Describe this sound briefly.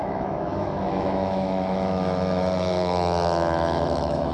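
Speedway motorcycles racing, their single-cylinder engines running at high revs.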